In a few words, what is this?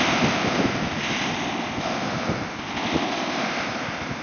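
wind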